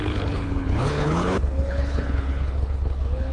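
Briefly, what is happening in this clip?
Snowmobile engine revving.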